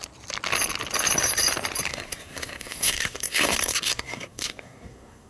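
A small plastic bag of nuts, bolts and washers being opened with a crinkling rustle, then the metal hardware tipped into a steel magnetic parts bowl, clattering in two short bursts about three and three and a half seconds in.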